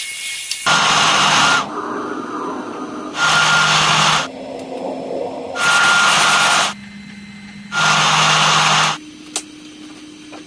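LaserPecker 4's infrared laser module etching a metal name tag: four bursts of hissing, each about a second long and about two seconds apart, with a faint low hum between them.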